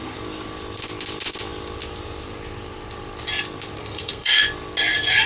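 A metal spoon clinking and scraping against a kadai as oil is spooned in and spread around the pan: a few light clicks about half a second in, a sharp knock of spoon on metal, then a steady scrape of the spoon across the pan's bottom near the end.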